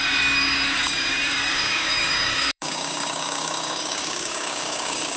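Hilti TE 800-AVR electric demolition hammer running continuously as it chisels into concrete, a dense hammering racket with a faint steady hum. It breaks off for an instant about two and a half seconds in, then carries on.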